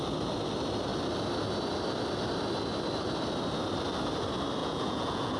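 SR-71 Blackbird's Pratt & Whitney J58 jet engines running as it taxis: a steady rush of jet noise with a thin high whine that falls slightly in pitch toward the end.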